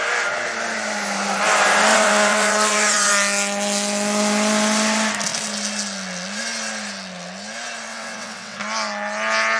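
Rally car engine at full throttle as the car comes through a bend and passes, its note climbing and dropping through the gears, loudest in the middle. A second short burst of revs comes about nine seconds in.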